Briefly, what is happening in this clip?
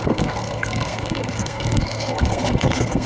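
Close-miked chewing of a crisp pani puri: irregular crunches and wet mouth clicks.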